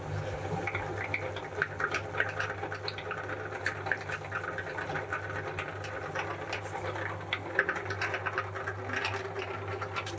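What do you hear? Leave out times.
Cast-iron meat grinder running steadily with a constant low hum, crunching wafer ice cream cones and ice cream through its cutting plate, with dense crackling throughout.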